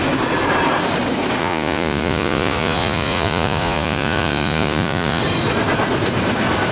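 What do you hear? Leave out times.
Double-stack container well cars of a freight train rolling past at speed: a steady rumble and clatter of steel wheels on the rails, with short high squeals coming and going throughout.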